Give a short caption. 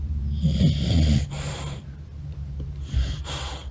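English bulldog snoring as it dozes off sitting up.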